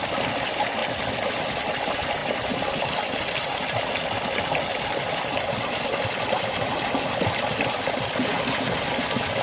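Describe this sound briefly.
Steady rush of churning water.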